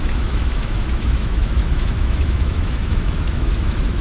dresden, hauptstraße, modern floor fountain
modern floor fountain, with intervall synchronisted water pumps. single fountains in a sqaure move slowly up and down
soundmap d: social ambiences/ listen to the people - in & outdoor nearfield recordings